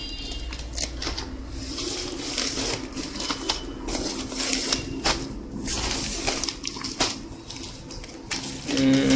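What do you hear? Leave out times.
White foam packing wrap being pulled apart, torn and cut open with a pocket knife: irregular rustling, crinkling and tearing, with many sharp crackles throughout.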